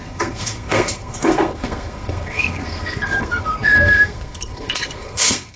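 Air hose quick-connect coupler being fitted onto a pneumatic die grinder's inlet: a couple of sharp clicks, then near the end a short, sharp hiss of air as the coupling snaps on. Someone whistles a few short notes over it.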